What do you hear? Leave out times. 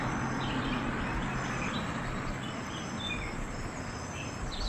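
Several birds chirping and calling over a steady insect hiss.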